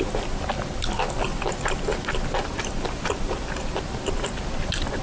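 A person chewing a mouthful of spicy bulgogi with glass noodles: wet mouth clicks and smacks, irregular, several a second.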